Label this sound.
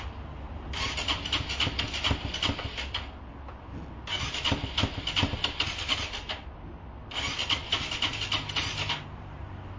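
motorcycle starter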